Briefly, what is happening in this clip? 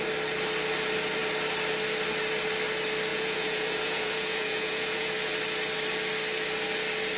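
Sawmill band saw cutting lengthwise through a huge mahogany log: a loud, steady rush of sawing with a steady hum.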